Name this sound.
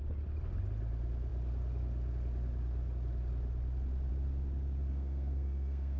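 aircraft engine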